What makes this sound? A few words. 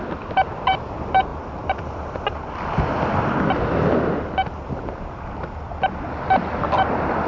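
metal detector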